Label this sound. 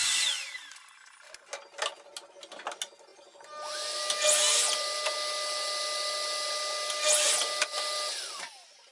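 mitre saw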